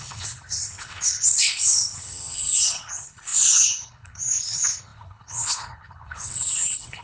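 Baby long-tailed macaque crying in a string of high-pitched squeals, several falling in pitch, with short gaps between them.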